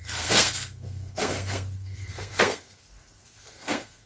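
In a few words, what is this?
handling noise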